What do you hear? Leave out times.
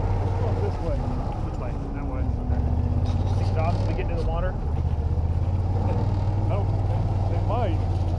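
Small utility vehicle's engine running steadily as it drives, with a steady whine over the low drone.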